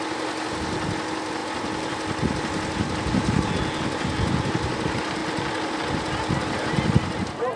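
Car engines running at low speed, with a steady hum and an irregular low rumble underneath.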